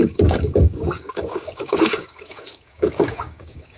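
Water slapping and sloshing against the hull of a small fibreglass boat in irregular bursts, with a few sharp knocks.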